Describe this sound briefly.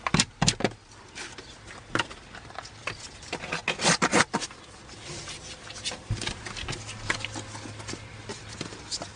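Rustling and scraping from a Shiba Inu mother dog moving about in a whelping box right beside the microphone, her fur brushing close.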